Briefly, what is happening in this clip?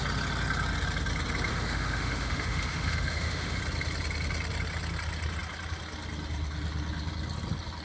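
1976 Chevrolet C65 truck's V8 gas engine (366/427 family) running steadily.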